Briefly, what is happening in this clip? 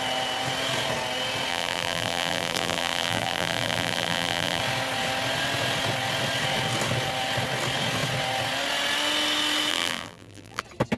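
Electric hand mixer running with its beaters in cookie dough ingredients in a glass bowl.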